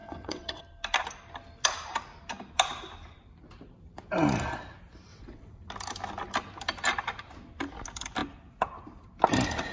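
Hand wrenches working a pulley puller on a power steering pump pulley: irregular metal clicks and clinks as the wrench is turned and repositioned on the puller's forcing screw, with a short falling-pitch groan about four and a half seconds in.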